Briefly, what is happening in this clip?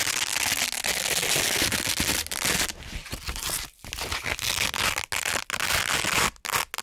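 Hook-and-loop (Velcro) circles pulled apart from a fabric backing close to the microphone.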